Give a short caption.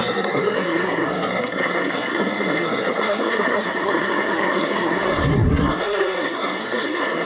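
A Marc Pathfinder NR-52F1 multiband receiver's speaker while the shortwave dial is tuned by hand.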